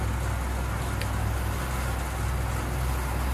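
A steady low hum with an even hiss over it, and one faint tick about a second in.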